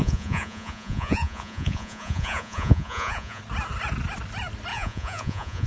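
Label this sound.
puppy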